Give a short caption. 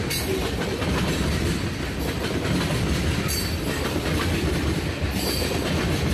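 Loaded ethanol tank cars of a freight train rolling past close by: a steady rumble and clatter of wheels on rail, with brief high-pitched wheel squeaks now and then.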